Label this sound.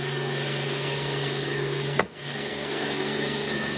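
machine hum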